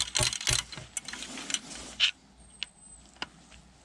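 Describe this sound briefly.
Wooden ramrod knocking and ramming wads down the barrels of a replica percussion-cap muzzleloading 12-gauge shotgun: bursts of sharp clicks and dull knocks.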